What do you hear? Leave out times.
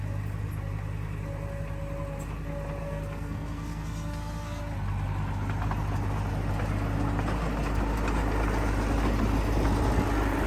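Heavy diesel engine running continuously with a steady low hum.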